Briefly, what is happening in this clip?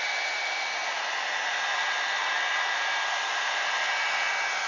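Revlon One Step hair dryer brush running steadily: the rush of its blown air with a high motor whine.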